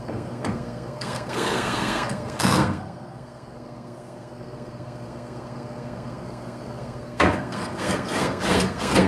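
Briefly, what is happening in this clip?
Cordless drill-driver driving screws into the sides of an air conditioner's metal cabinet in several short bursts with pauses between screws, some bursts broken into rapid clicks. A steady hum runs underneath.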